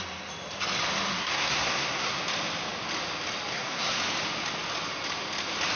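Several go-kart engines running on the grid, a loud rattly clatter that jumps up about half a second in and holds.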